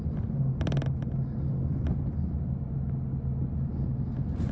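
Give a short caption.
Steady engine and road noise heard from inside a moving city bus, a low hum with scattered light rattles.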